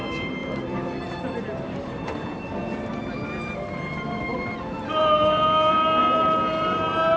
Recorded during a saturday afternoon. Kichijouji and Inokashira Koen are very popular places among street performers and artists all around Tokyo. Here you can hear the mixture of several performances going on at once. Recorded with Zoom H2N.
Mitaka-shi, Tōkyō-to, Japan